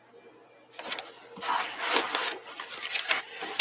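Sketchbook being shifted and handled on the table: paper and card scraping and rustling in uneven strokes from about a second in, with a sharp knock near the end.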